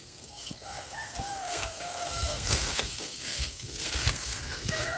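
Outdoor field noise with scattered soft knocks, and a distant drawn-out animal call twice: about a second in and again near the end.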